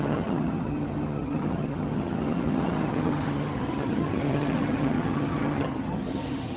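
Wheel loader's diesel engine running steadily as the machine reverses and drives back to a dump truck, lifting its bucket. About six seconds in comes a short hiss.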